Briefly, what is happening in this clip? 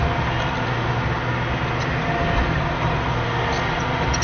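Excavator's diesel engine running steadily under work, with tones that rise and fall in pitch now and then.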